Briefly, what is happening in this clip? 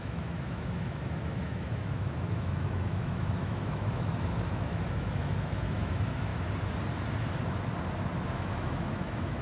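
City road traffic.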